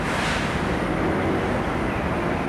Liancheng Rd., Zhonghe Dist., New Taipei City - Beside the river
Beside the river, Traffic Sound, Birds singing, The sound of the construction site
Sony Hi-MD MZ-RH1 +Sony ECM-MS907
New Taipei City, Taiwan